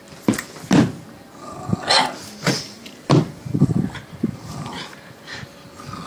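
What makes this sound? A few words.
dog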